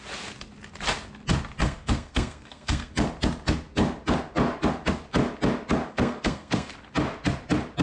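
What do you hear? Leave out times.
Metal meat tenderizer mallet pounding Ritz crackers in a plastic bag on a wooden cutting board.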